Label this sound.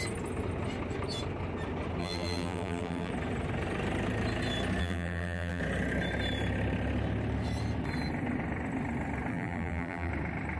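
tractor engine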